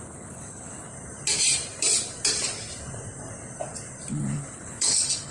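Metal spoon clinking against metal dishes as sauce is ladled over fish. Five short, sharp clinks: three in quick succession about one and a half seconds in, two more near the end.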